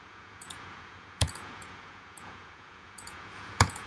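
Computer mouse clicks: two sharp clicks, about one and a half seconds in and near the end, with a few faint ticks between them.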